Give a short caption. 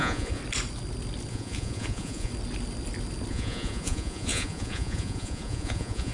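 A person eating seafood: wet chewing and squishing.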